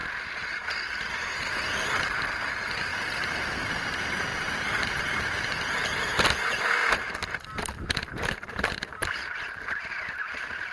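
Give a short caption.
Radio-controlled car driving over dirt and gravel, heard through a camera mounted on its body.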